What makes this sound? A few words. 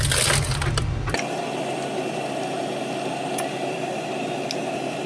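crackling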